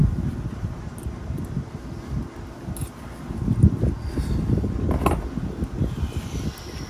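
Handling noise from gloved hands working at the wiring and small metal brackets on a Subaru CVT valve body: irregular low rustling and rubbing with a few small metal clicks, the sharpest about five seconds in.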